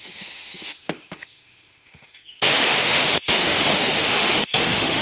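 Carburettor cleaner hissing from an aerosol can's red straw onto the oily engine casing, with small clicks and knocks. About halfway through, a much louder, steady blast of pressurized spray starts and cuts out for an instant twice.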